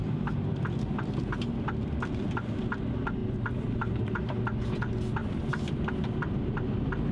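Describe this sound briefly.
Lorry's diesel engine running at low speed, heard from inside the cab, its pitch shifting slowly as the truck slows and turns. Over it, the turn-signal indicator ticks steadily and evenly throughout.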